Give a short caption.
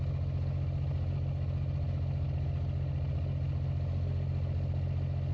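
Heavy diesel truck engine idling steadily, loud and unchanging, with a strong low hum.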